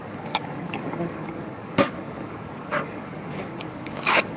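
Metal spoon clinking and scraping against a small stainless steel pot as thick oatmeal is stirred: a handful of separate clinks, with a slightly longer scrape near the end.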